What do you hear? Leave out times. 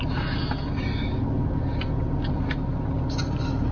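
Inside the cabin of a moving Mitsubishi Pajero: engine and road noise as the SUV drives on through an intersection.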